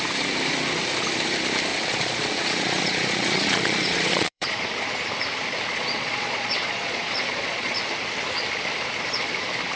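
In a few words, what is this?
outdoor ambience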